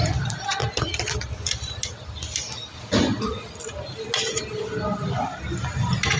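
Scattered small plastic clicks and taps from a hand handling a white plastic fiber modem while fitting a connector into its back, the sharpest click about four seconds in.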